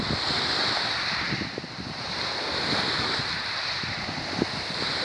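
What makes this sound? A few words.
sea waves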